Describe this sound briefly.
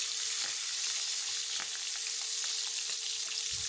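Small chili-salt-coated catfish frying in hot oil in a pan.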